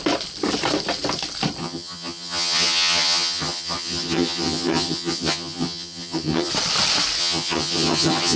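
Wrapped sweets crinkling and clicking as they are handled and dropped through the hatch into a plastic toy candy grabber machine: an irregular run of light taps and wrapper rustles.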